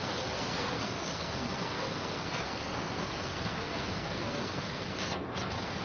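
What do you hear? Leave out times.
City buses' diesel engines running at a terminal platform, with an air-brake hiss.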